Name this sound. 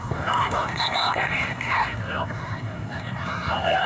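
shouting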